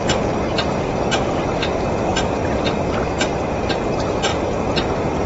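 Pendulum clock ticking evenly, about two ticks a second, over a low steady rumble.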